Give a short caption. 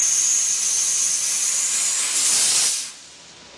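Fiber laser cutter piercing through 18 mm brass plate: a steady loud hiss of assist gas jetting through the nozzle and kerf.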